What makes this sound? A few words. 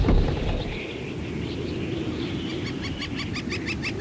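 bird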